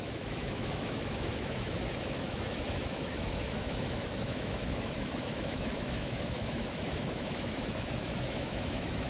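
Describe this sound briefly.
Waterfall pouring over a broad rock ledge into a pool: a steady, even rushing of falling water.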